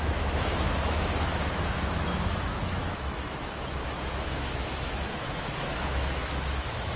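Steady rush of wind and river water, even and unbroken, with a low rumble underneath.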